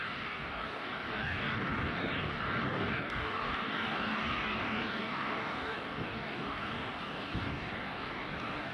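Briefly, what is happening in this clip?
Jet engines of a Boeing 737 MAX at taxi power, CFM LEAP-1B turbofans, a steady whine as the aircraft rolls past.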